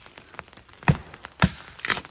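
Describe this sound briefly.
A hand-held blade chopping into the base of a small dead standing tree.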